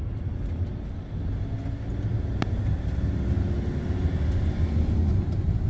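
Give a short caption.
Motorhome driving along a narrow village road, a steady low engine and road rumble heard from inside the cab.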